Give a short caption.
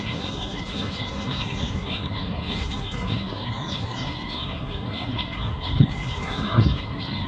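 Many small birds chirping and twittering in quick, short notes over a faint steady hiss, with a thin steady tone underneath.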